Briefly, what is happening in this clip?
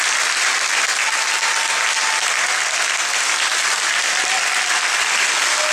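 Audience applauding steadily: dense, even clapping after a performance.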